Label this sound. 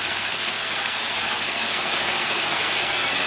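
sawmill engine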